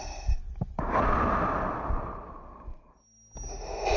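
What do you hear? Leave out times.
Darth Vader's respirator breathing through the mask: a slow mechanical breath drawn in and let out.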